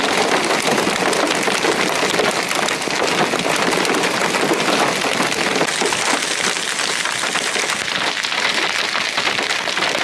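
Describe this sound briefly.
Hail and heavy rain pelting the pavement, a dense, steady patter of small impacts.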